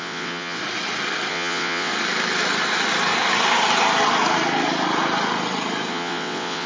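A road vehicle passing by: a rush of noise that swells to its loudest about three and a half seconds in and then fades away.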